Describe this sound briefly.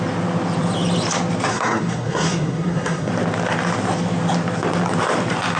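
A cardboard product box being opened by hand: scattered light taps, scrapes and rustles as the lid comes off and a soft fabric carrying case is pulled out. A steady low hum runs underneath.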